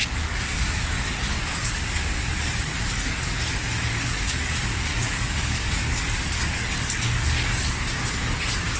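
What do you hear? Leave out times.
Steady rain falling on a garden and porch, an even hiss with scattered sharper drop ticks and a low rumble underneath.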